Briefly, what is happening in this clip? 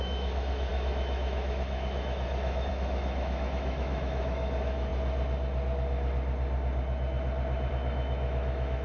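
Norfolk Southern diesel locomotives running light, with no cars, rumbling past and pulling away.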